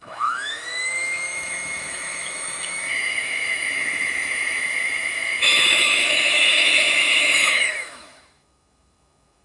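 Electric hand mixer whipping egg white and sugar into meringue. The motor spins up to a steady high whine, runs louder from about five and a half seconds in, then winds down and stops shortly before the end.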